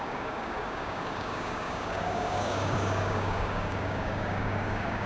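Road traffic going by: a steady wash of vehicle noise, with a low, even engine hum setting in about two seconds in.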